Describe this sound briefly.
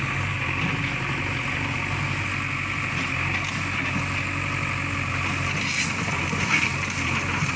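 JCB backhoe loader's diesel engine running steadily as its arm knocks down a building, with a few sharp crashes of breaking rubble.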